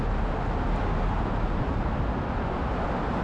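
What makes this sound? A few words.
traffic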